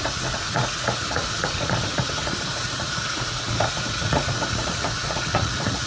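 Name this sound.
sponge squeezing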